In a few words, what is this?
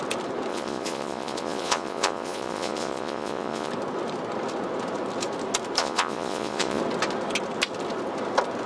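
hail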